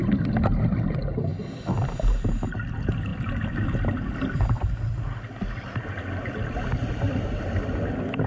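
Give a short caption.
Scuba regulator exhaust bubbles heard underwater: a low rumbling gurgle that swells in long bursts as the diver breathes out.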